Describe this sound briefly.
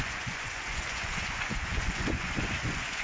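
Heavy rain pouring steadily onto garden foliage.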